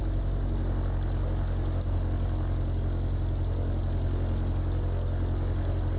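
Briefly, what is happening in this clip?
Husky A-1C light aircraft's piston engine and propeller running at idle on the ground, a steady drone.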